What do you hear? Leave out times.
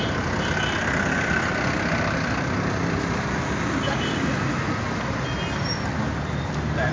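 Roadside traffic noise: the steady hum of buses and other vehicles running and passing, with faint voices of people nearby.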